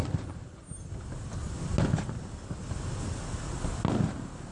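Aerial fireworks shells bursting, heard from inside a car: three sharp bangs about two seconds apart and a fainter one near the end, over a steady low rumble.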